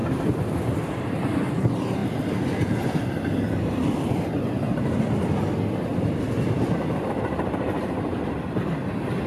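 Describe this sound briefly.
Diesel locomotive horn sounding several blasts.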